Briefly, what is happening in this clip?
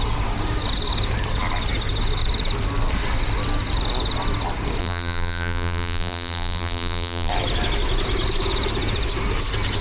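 Mixed wild bird calls.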